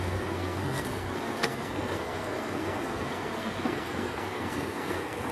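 Steady rushing noise of a river flowing, with a low hum that fades out about half a second in and a single sharp click about one and a half seconds in.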